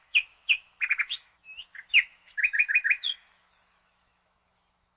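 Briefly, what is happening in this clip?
Bird chirping.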